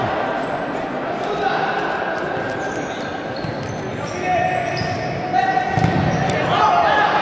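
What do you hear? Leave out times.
Futsal ball being kicked and bouncing on a wooden indoor court, with players calling out, all echoing in a large sports hall.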